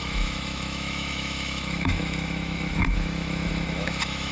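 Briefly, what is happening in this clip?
Dirt bike engines: one idles steadily close by while another is revved up and down as it climbs a rocky creek bed, with scattered sharp knocks and clatter.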